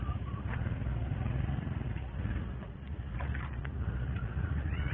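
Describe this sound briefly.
A small engine running steadily, a low even drone.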